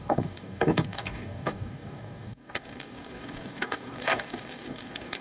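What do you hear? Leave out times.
Hard plastic lollipop-shaped slime containers clicking and tapping against each other and the tabletop as they are picked up and set down, with crinkling of a clear plastic packaging bag. The sounds are many sharp, separate clicks with soft rustling between them.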